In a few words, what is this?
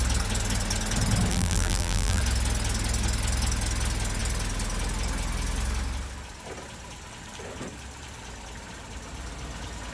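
car engine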